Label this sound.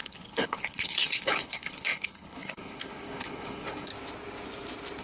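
angle grinder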